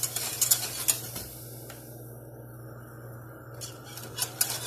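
Metal wire whisk clicking and scraping against the sides of an aluminium saucepan while whisking milk into a butter-and-flour béchamel. The whisking stops about one and a half seconds in, and a few more clicks come near the end.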